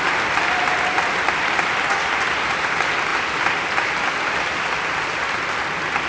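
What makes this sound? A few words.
applause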